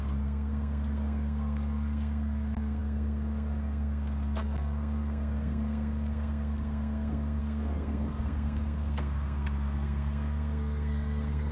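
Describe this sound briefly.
An engine running steadily at a constant speed, a loud low hum.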